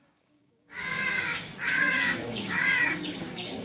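A crow cawing three times, harsh calls under a second apart, starting about a second in, with smaller birds chirping faintly behind.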